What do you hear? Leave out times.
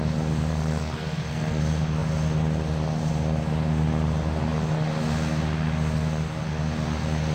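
Twin turboprop engines of a Beechcraft King Air running at ground idle while it taxis, a steady hum of several held tones.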